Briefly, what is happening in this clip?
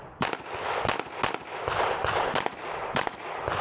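Canik Rival 9mm pistol firing a rapid string of shots, about a dozen sharp cracks at uneven spacing, several fired in quick pairs.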